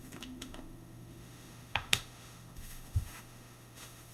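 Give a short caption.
A few scattered light clicks and taps from handling a metal spoon on a paper napkin.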